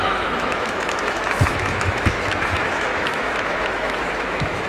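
Arena crowd applauding and cheering, starting suddenly and easing off over the next few seconds, with a few dull thuds about one and two seconds in.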